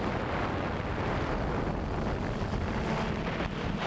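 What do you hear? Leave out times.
DJI Phantom 2 quadcopter's motors and propellers buzzing in flight, heard from the GoPro it carries.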